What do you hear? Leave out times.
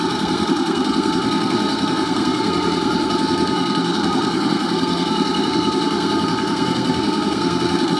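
Air compressors of two stabled JR Kyushu 415 series 100 (steel-bodied) electric trains running: a steady mechanical drone with several held tones. They are building up air pressure as the trains are readied for service.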